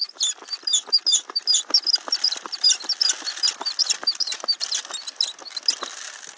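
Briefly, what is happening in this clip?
Small hand-cranked wooden dry washer being worked.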